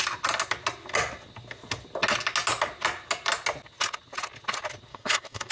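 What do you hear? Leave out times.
Quick, irregular clicks and small metallic taps of a hand tool turning a 4 mm Allen screw tight in a cramped spot, coming in short bursts with brief pauses.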